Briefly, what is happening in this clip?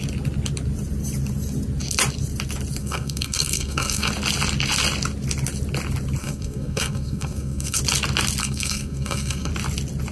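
A hand squeezing and crushing blocks of gym chalk and cornstarch in a plastic bag liner: soft crumbling and plastic crinkling, with scattered sharp snaps as chunks break.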